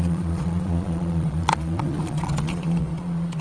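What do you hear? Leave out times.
Small sharp plastic clicks and taps as a thin pick works at the release tab of a door-switch wiring connector.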